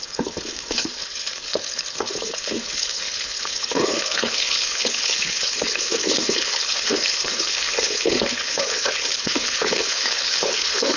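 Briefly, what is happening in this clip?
Squash chunks sizzling in hot oil in an aluminium pot as they are sautéed, with frequent short knocks and scrapes of stirring against the pot.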